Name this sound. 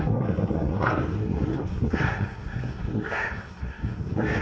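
breathing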